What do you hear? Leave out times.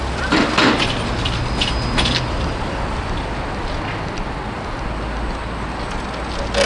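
Outdoor city ambience: a steady low rumble with a few scattered sharp knocks.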